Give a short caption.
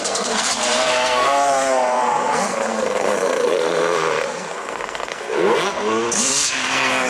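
80cc two-stroke motocross bikes running on the track, their engine pitch rising and falling as they are ridden.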